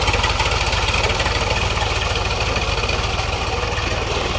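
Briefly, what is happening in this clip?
Powertrac Euro 47 tractor's diesel engine running steadily under load as it drags a puddler and leveler through a flooded paddy field on half cage wheels.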